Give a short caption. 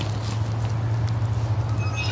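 A large oak log round being pushed and rolled upright by hand.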